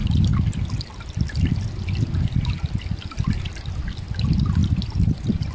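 Shallow stream trickling and babbling over stones and vegetation, with many small bubbling ticks over a low rumble that swells and fades.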